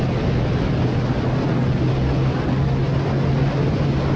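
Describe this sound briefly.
Motorcycle riding at speed: a steady engine note under heavy wind rush on the microphone.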